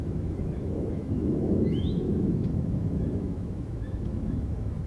Bois, Chemin du Calvaire, Antibes, France - Forest birds & plane
In a forest on the way to the Eglise Notre Dame de la Garoupe. At the start you can hear a plane overhead and throughout the track two birds calling to each other. One of the birds stops calling but the other continues consistently. You can also hear walkers, other birds, and more planes.
Recorded on ZOOM H1.
4 May 2014, 14:02